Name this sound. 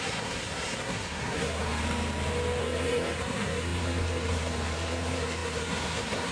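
excavator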